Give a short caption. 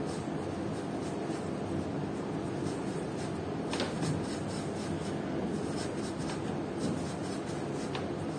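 Hands rolling and shaping a piece of yeast bun dough on a countertop board: faint soft rubbing.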